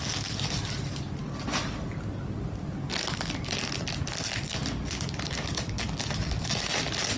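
Crinkling of a small plastic blind-bag packet being handled and opened by hand. It is quiet at first, then a run of sharp crackles starts about two and a half seconds in.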